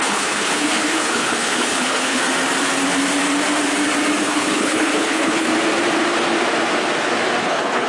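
Paris Metro train pulling out of the station behind platform screen doors: a steady rushing rumble with a faint motor whine that rises slowly in pitch as it gathers speed.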